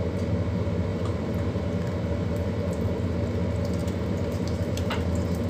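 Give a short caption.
Thin stream of tap water running steadily from a kitchen faucet into a stainless steel sink.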